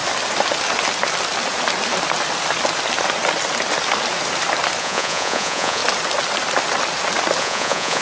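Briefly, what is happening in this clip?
Steady rain: an even hiss, dotted with many small ticks of drops, that holds unchanged throughout.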